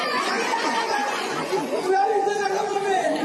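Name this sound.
speech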